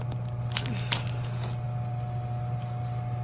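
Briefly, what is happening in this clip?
Clear plastic sleeve on a pack of patterned paper crinkling and tearing as it is unwrapped by hand. It comes as scattered crackles.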